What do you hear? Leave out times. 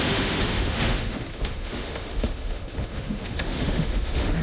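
Hands rummaging through rubbish in a dumpster: plastic bags rustling and crinkling while sheets of plasterboard and cardboard shift, knock and clatter against each other and the bin.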